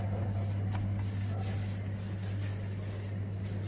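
Hands rolling and pressing a tahini-filled yeast-dough rope against a countertop to thin it, a soft rubbing and squishing, over a steady low hum.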